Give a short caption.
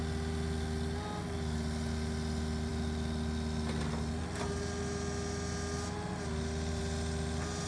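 Diesel engine of an IHI 40JX tracked mini excavator running while the machine is worked.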